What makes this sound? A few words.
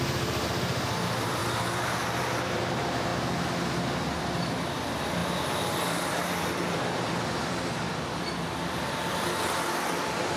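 passenger train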